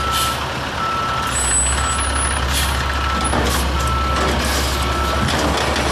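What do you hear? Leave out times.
Automated side-loader garbage truck's diesel engine running.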